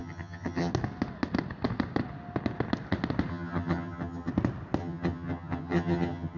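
Fireworks finale barrage: aerial shells bursting in quick succession, a dense run of bangs and crackling at many reports a second without a break.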